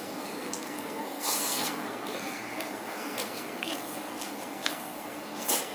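Fingers mixing cooked rice on a steel plate: soft, sticky squishes and small wet clicks, with a brief louder rustle about one and a half seconds in and another near the end.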